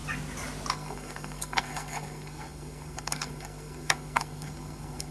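Scattered light clicks and taps as fingers and fingernails handle small broken wooden rib fragments and a super glue bottle against the ribs of a violin. A brief rustle comes near the end, over a low steady hum.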